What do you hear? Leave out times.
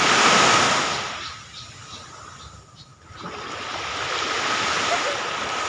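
Small sea waves breaking and washing up a sandy shore.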